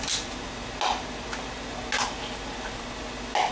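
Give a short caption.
Kitchen scissors snipping napa cabbage kimchi in a bowl, cutting the big pieces smaller.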